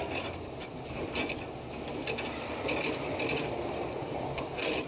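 Steel tow chain clinking and rattling in short irregular clusters as it is repositioned by hand, over the steady low rumble of a heavy truck engine running.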